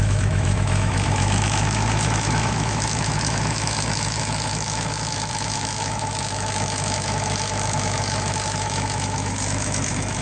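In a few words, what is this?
tractor engine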